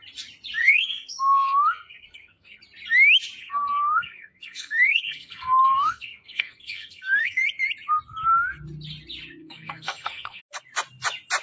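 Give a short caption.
Indian ringneck parrot whistling a repeated call.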